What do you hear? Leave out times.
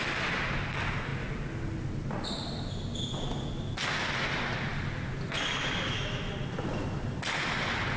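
Jai alai rally.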